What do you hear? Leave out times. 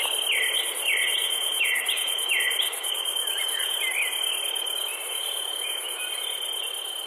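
Insects buzzing steadily in a high, fine trill, with a run of short falling chirps over it.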